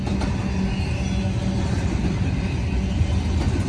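Double-stack intermodal well cars rolling past at trackside: a loud, steady rumble of steel wheels on rail, with a few faint clicks.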